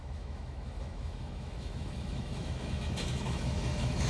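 FGC class 353 diesel locomotive hauling a container freight train, its engine running with a low rumble that grows louder as it approaches and draws level. Near the end a few sharp clicks from the wheels over the track come in as the locomotive passes.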